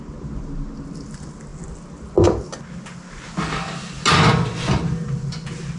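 A sharp knock, then a glass baking dish set down on a wire oven rack, clattering and scraping for about a second as it goes in.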